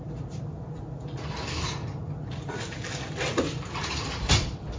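Rustling and handling noises of clothes and bags being packed into a suitcase, in uneven bursts, with one sharp thump about four and a half seconds in, over a low steady hum.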